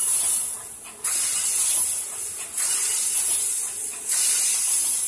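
Automatic welded wire mesh machine running its welding cycle: repeated hissing bursts, each starting sharply about every one and a half seconds and lasting more than a second, as the machine welds a row of cross wires and advances the mesh.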